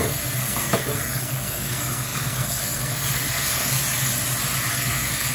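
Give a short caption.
Frozen marinated kalbi beef sizzling as it goes into a hot pot on a gas stove, over a steady low hum.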